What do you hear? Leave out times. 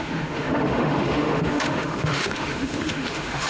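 River water splashing and rippling around a moving canoe, with a few sharp knocks over the lapping.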